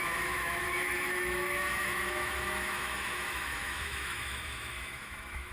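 Chairlift terminal machinery running with a steady hum, fading as the skier glides away from it, with skis sliding on snow.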